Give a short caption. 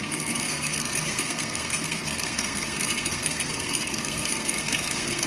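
Small balls in a volcano lamp's water tank tapping and rattling against the tank base, a faint, constant fine patter of clicks over a low hum.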